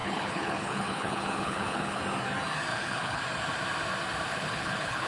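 Handheld electric heat gun running, its fan blowing a steady rush of hot air with a faint motor hum.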